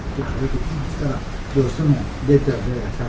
wooden corridor with sliding doors, squeaking wheelchair, people, rain
gardens sonority